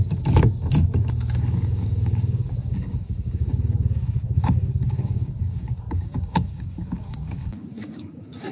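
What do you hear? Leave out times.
Hands and a screwdriver taking apart a rusty cassette deck's chassis: irregular clicks, knocks and scrapes of metal heatsinks, screws and circuit boards being handled and pried loose, over low handling rumble.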